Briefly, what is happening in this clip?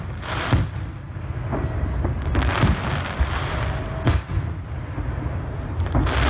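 Aerial fireworks shells bursting: about six sharp bangs at uneven intervals, with a low rumble carrying on between them.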